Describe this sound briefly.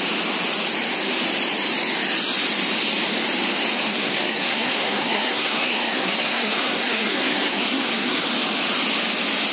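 Steady hiss of traffic on a wet multi-lane avenue: car tyres running over rain-soaked asphalt, a continuous wash of road noise.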